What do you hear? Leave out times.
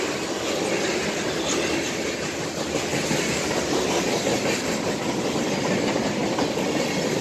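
CSX mixed manifest freight train passing.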